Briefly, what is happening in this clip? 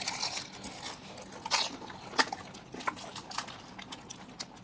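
Fuchka (pani puri) being eaten: crisp puri shells filled with spiced water crunching and crackling as they are bitten and chewed, several people at once. The crunching comes as many short sharp cracks.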